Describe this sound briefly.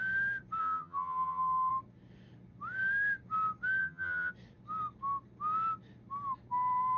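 A grey parrot whistling: three phrases of clear whistled notes, each opening with a rising glide and ending on a longer held note, with a run of short notes in the last phrase.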